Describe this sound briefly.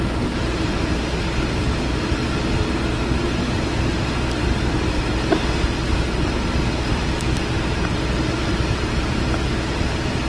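Steady hiss and low hum of an old cassette tape recording with faint room tone and no speech, broken only by a few faint ticks.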